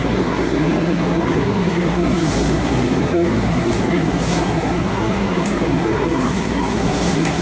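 Steady low hum and rumble of the store's open refrigerated display cases and ventilation, with a few faint rustles.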